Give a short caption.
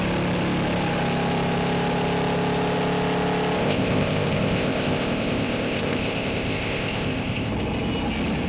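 Aprilia RSV4's V4 engine at speed on track, heard from an onboard camera over steady wind rush. The revs climb and fall with the riding.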